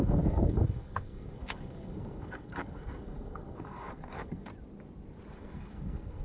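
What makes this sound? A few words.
wind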